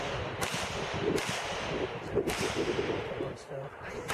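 Glock pistol fired four times, shots spaced about a second apart.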